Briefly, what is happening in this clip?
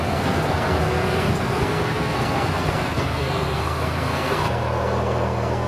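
Nashorn tank destroyer's Maybach HL 120 V12 petrol engine running, heard close to the hull.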